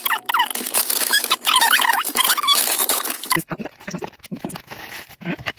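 Paper takeaway bag and burger wrapper rustling and crinkling as they are torn open and unfolded, with small squeaks of paper. Busiest in the first three seconds or so, then softer, separate crinkles.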